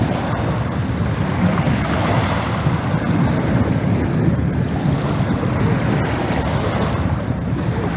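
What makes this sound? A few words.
waves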